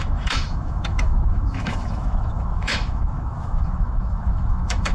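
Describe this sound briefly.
Wind rumbling on the microphone, with a handful of sharp clicks.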